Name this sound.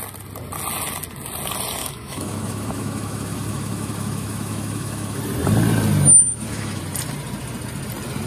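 car tyre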